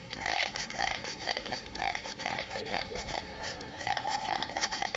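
Hot glue gun being squeezed as it lays glue down, giving faint squeaky clicks that repeat about every half second.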